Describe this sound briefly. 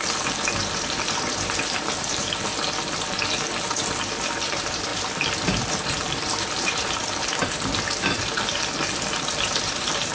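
Slices of boiled breadfruit deep-frying in hot oil: a steady sizzle with fine, constant crackling, the frying carried on until the chips are well done.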